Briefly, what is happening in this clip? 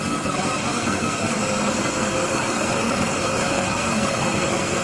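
Mainline model GWR 5600 class 0-6-0 tank locomotive running on a rolling road: its small electric motor and gears whir steadily, with the wheels turning on the rollers.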